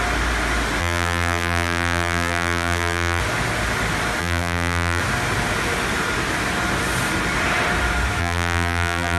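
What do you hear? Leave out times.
Water spray and machinery of a Peco tunnel car wash heard from inside the car: a steady rush of spray with a low rumble and a faint steady whine.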